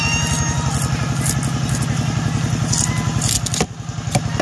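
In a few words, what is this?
motorcycle engine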